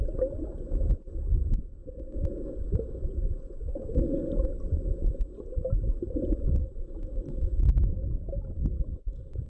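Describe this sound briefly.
Muffled underwater rumble and sloshing of water against a camera held just below the surface, dull and deep with nothing bright above it, with a few scattered clicks and a faint steady high whine.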